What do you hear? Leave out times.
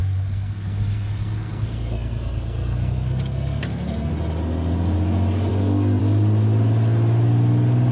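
Ford 300 4.9-litre inline-six pickup engine running under load, heard from inside the cab.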